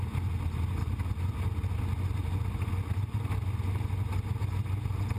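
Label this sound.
race car engine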